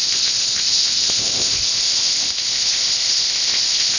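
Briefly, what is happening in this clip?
Car wash water jets spraying steadily, an even loud hiss of water that does not let up.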